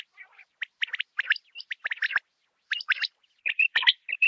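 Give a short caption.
Quail (batair) calling over and over.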